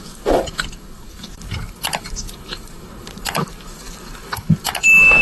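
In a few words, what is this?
utensils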